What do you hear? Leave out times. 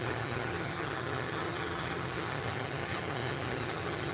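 Truck-mounted borewell drilling rig running steadily while drilling: a loud, even diesel drone with a strong low hum that does not change.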